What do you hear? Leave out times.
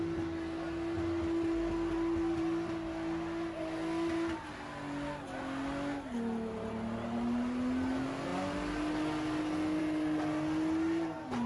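A car doing a burnout, its engine held at high revs over the noise of spinning tyres.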